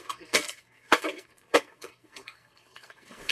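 Handling noise: about half a dozen sharp clicks and knocks of hard objects being moved about, unevenly spaced, the loudest two about a second and a half and one and a half seconds in.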